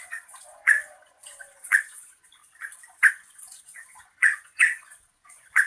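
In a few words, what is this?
bulbul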